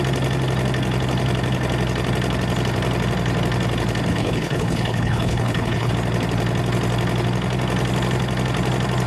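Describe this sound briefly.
A motor grader's diesel engine running steadily as it blades and spreads a gravel road base.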